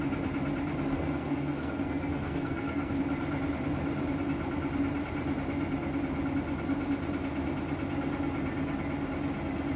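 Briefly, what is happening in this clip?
Cat 330D L hydraulic excavator working, its diesel engine running steadily under load as it digs and loads dirt into a dump truck. A few faint clicks sound over the engine.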